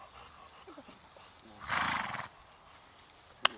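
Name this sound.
horse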